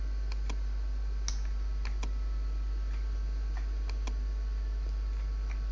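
Computer mouse buttons clicking, several times and partly in quick pairs, over a steady low electrical hum.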